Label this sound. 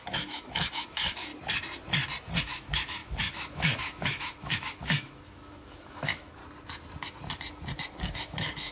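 dog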